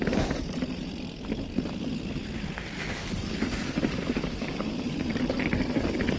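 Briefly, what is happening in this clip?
Mountain bike rolling fast down a dirt trail: tyres running over leaves and packed dirt, with the bike rattling over bumps and wind buffeting the helmet-mounted camera's microphone.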